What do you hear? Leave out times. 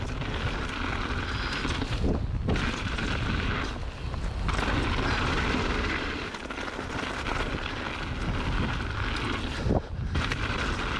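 Wind buffeting a bike-mounted action camera's microphone and mountain bike tyres rolling over loose gravel, with a few sharp knocks from bumps.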